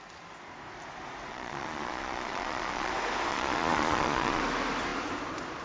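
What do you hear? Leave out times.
A road vehicle driving past.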